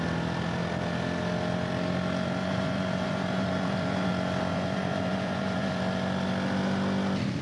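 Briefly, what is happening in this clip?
ATV engines working under load in deep mud.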